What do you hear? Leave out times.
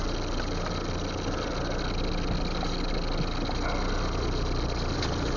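Car engine idling and running at low revs, heard from inside the car.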